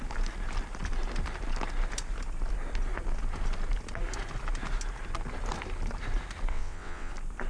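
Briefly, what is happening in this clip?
Mountain bike riding fast down a rocky gravel trail: tyres crunching over stones and the bike rattling, with frequent sharp knocks as it hits rocks. A steady deep rumble of wind on the microphone runs underneath.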